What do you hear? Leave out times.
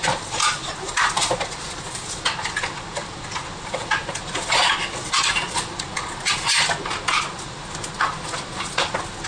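Irregular light metallic clinks, taps and scrapes as a rusty pressed-steel Tonka toy tractor body is handled and worked with a screwdriver.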